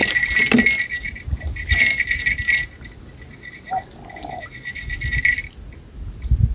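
Light metallic jingling and clinking in two stretches: a burst through the first three seconds, then a shorter one around five seconds in, with a few soft knocks.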